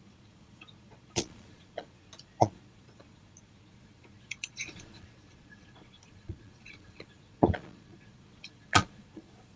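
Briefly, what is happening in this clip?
Irregular sharp metallic clicks and clinks as a C-clamp overhead-cam valve spring compressor is worked over a cylinder head's valves, compressing the springs to fit the spring seats and tapered collets, over a faint steady low hum.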